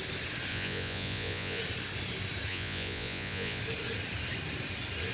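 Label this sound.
insects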